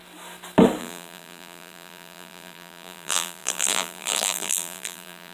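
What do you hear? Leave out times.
Plastic robot toy figure being handled and its parts moved: scattered clicks and rattles of hard plastic mixed with crinkling of plastic packaging. Two heavier knocks stand out.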